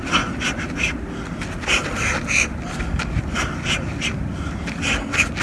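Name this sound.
breathing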